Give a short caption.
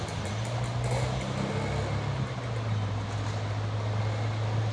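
Vehicle engine running while driving: a steady low drone that steps down and back up in pitch a few times as the speed changes.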